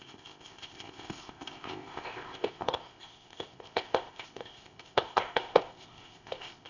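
Fine coffee grounds being scraped and brushed out of a Bodum Bistro blade grinder's container with a small tool: soft rustling scrapes, then a run of sharp ticks and taps from about two and a half seconds in until about seven.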